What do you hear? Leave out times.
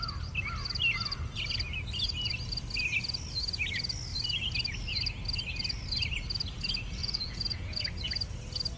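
Small birds chirping repeatedly in short notes over a low steady rumble.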